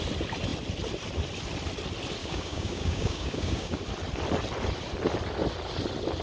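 Wind buffeting the microphone in a steady low rumble, over the wash of choppy harbour water.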